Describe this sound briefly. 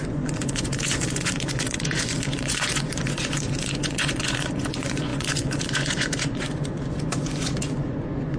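Foil wrapper of a baseball card pack being torn open and crinkled by hand, with cards shuffled against it.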